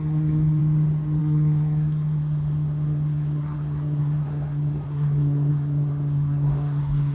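A steady low hum from a machine or engine, with a fainter overtone, dropping slightly in pitch about four and a half seconds in.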